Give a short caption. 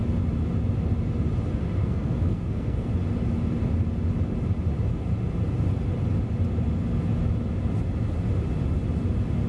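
Airliner cabin noise at cruise, heard from a window seat beside the wing-mounted jet engine: a steady drone of engine and rushing air.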